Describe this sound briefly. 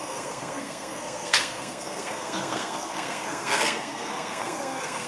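Handheld butane torch flame hissing steadily.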